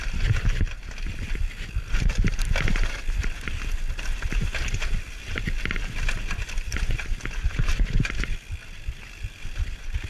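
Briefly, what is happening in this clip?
Mountain bike rolling fast down a dirt forest trail: steady tyre and trail noise with frequent short knocks and rattles as the bike goes over bumps.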